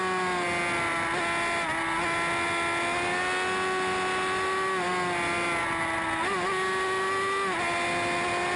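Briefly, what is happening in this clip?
Sport motorcycle engine running hard at high revs at highway speed, a high, steady whine that dips briefly in pitch several times and climbs back.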